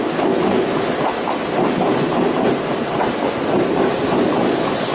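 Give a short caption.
Oigawa Railway passenger coaches rolling past, steel wheels clicking over the rail joints in a quick, steady clickety-clack.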